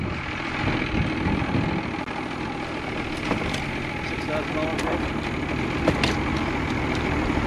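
Small boat's outboard motor running steadily at low trolling speed while snagging, a continuous low rumble with a few sharp clicks in the middle.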